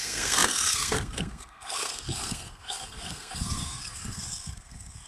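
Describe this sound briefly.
Traxxas Slash 4x4 brushless RC truck's electric motor and drivetrain whining as it speeds over grass.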